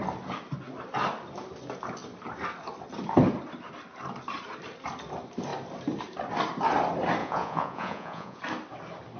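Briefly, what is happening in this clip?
A boxer and an American bulldog play-wrestling: irregular dog play noises, growls and yips.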